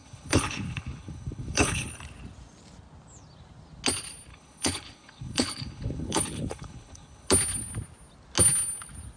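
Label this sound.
hammer and chisel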